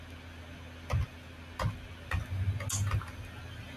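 Scattered, irregular clicks of computer keys being tapped during a web search, with one sharper click about three seconds in.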